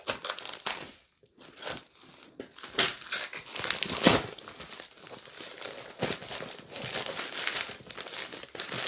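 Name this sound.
plastic packaging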